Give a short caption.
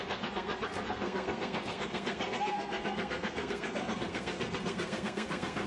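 Steam locomotive No. 2999 'Lady of Legend', a two-cylinder GWR Saint-class 4-6-0, working a train under power.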